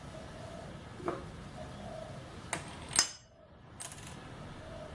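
Steel parts being fitted by hand onto a lathe's compound slide: a few light metal-on-metal clinks, the sharpest about three seconds in.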